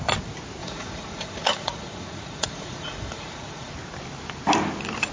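Bimini frame fittings clicking together as the male ends of the bows are pushed into their sockets: a few short, sharp clicks, the loudest about one and a half seconds in.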